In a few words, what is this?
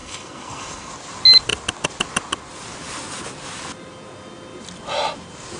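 beep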